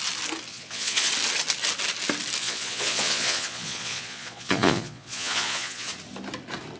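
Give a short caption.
Clear plastic bag crinkling and rustling by hand as a plastic water pitcher is pulled out of it.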